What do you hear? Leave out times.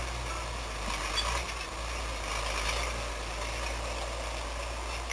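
Bantam cable backhoe's engine running steadily under load as it digs.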